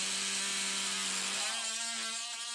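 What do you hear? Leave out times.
TackLife PMT01B 12-volt cordless oscillating multi-tool running with a steady buzz as its blade cuts through a thick block of wood trim held in a vise.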